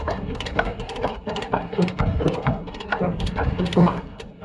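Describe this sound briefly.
Ratchet chain binder being worked on a load chain: a rapid, repeated clicking of the pawl with metal rattle from the chain.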